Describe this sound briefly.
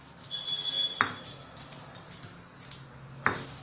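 Stone pestle pounding roasted peanuts in a stone mortar.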